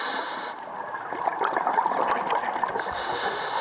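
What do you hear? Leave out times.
Scuba breathing through a regulator, heard through an underwater camera housing.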